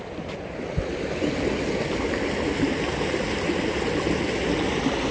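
Flood-swollen creek running over its banks: a steady rush of water that grows a little louder about a second or two in.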